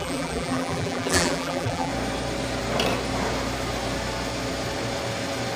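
Steady mechanical hum of restaurant equipment, with a sharp clink about a second in and a fainter one about two and a half seconds in.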